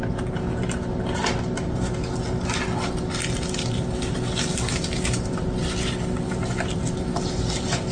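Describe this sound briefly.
Fried fish fillets being torn apart by hand: faint, scattered crackles and small ticks from the crisp breading, over a faint steady hum.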